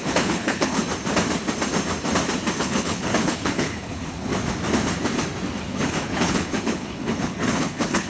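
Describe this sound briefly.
Freight cars of a manifest train, tank cars and covered hoppers, rolling past close by: a steady rumble of steel wheels on rail with a running clickety-clack of wheels over the rail joints.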